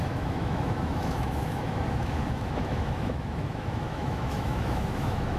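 Vehicle driving along an asphalt-paved road: a steady, loud run of engine and road noise that cuts off abruptly near the end.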